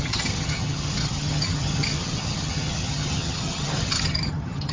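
Aerosol spray can of gloss clear coat hissing in one continuous spray for about four seconds, then stopping, followed by a few short spurts just before the end.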